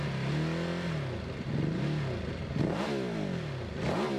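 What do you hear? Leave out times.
Ducati Hypermotard 821 engine breathing through an SC-Project 2-1 exhaust.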